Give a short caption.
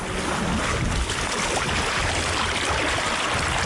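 Water splashing and churning as several men wade and swim across a river pushing floating packs, in a continuous irregular patter of small splashes over a steady low rumble.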